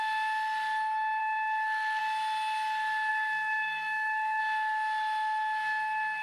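50 mm electric ducted fan of an Eclipson Inferno RC jet running at steady high throttle: a loud, steady high-pitched whine over a rush of air, the jet's thrust being used to blow leaves.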